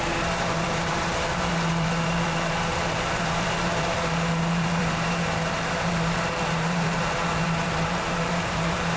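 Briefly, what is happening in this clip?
Steady machine hum from a running motor: an even low drone with a faint high whine over a background hiss.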